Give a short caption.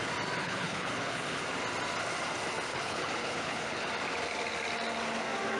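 Indonesian passenger train, the KA 195 Sri Tanjung, running past at speed.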